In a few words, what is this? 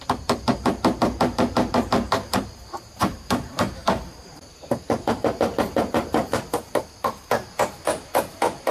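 hammering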